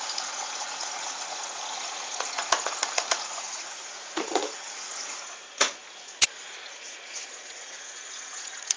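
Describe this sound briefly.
AEG front-loading washing machine taking in water for the prewash.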